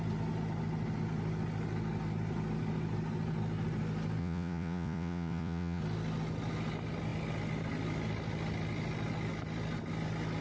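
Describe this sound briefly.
Truck engine running steadily at cruising speed, with a loud even drone heard from inside the cab.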